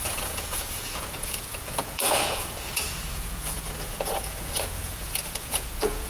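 A few scattered sharp clicks and knocks, the loudest about two and a half seconds in, over a low steady hum, as someone fumbles about in a dark room.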